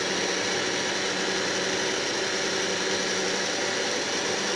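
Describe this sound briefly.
Countertop blender running at a steady speed, blending chopped fruit and milk into a smoothie: an even whirring noise over a constant motor hum.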